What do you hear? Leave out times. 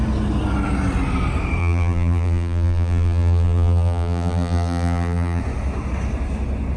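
Car driving on a road: a steady low rumble of engine and tyre noise.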